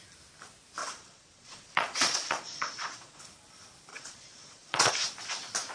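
A football being touched and dribbled with bare feet on a rug: irregular short thuds and slaps, a quick run of them around the middle and the loudest a little past halfway.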